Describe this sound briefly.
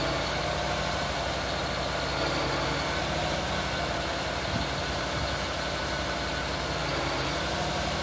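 Case IH Quad Track tractor's diesel engine running steadily at low speed, a constant hum with no change in pitch or load.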